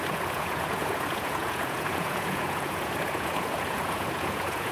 茅埔坑溪, 茅埔坑溼地公園 Puli Township - Stream sound
Stream sound
Zoom H2n MS+XY